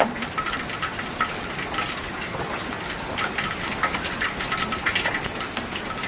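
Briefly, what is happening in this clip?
Heavy rain pouring steadily, a dense patter full of small ticks.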